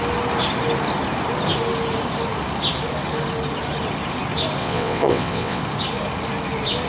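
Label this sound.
ambient noise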